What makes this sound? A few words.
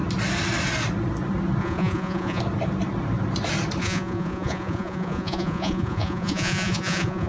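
electric screwdriver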